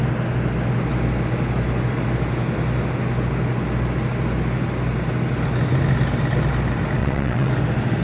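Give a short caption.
Tugboat's diesel engine running steadily: a deep hum with a regular low throb.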